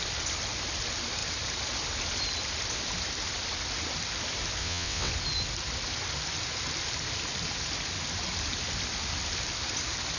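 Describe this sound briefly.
Shallow woodland stream trickling steadily, with a few faint short high chirps scattered through.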